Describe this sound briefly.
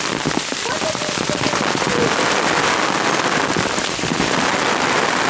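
Steady rain falling, with many sharp drop hits on an umbrella held over the microphone.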